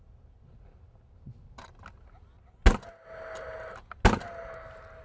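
Paslode cordless gas nail gun firing twice into pressure-treated lumber, two sharp shots about a second and a half apart. Each shot is followed by the tool's fan whirring for about a second and fading. A few light knocks come before the first shot.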